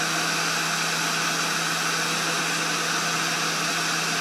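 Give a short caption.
Heat gun running steadily at a medium setting, its fan blowing hot air onto a small surface-mount chip to melt the solder balls and solder it to the board. A steady rush of air with a constant motor hum underneath.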